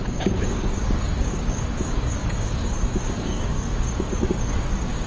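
Insects trilling steadily at a high pitch, over a low background rumble.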